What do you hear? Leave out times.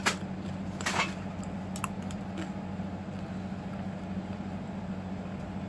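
Metal spoon and fork clinking and scraping against a plate now and then during eating.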